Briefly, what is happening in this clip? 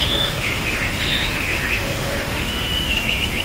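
Songbirds singing in bouts of quick, chirpy high phrases over a steady outdoor background hiss.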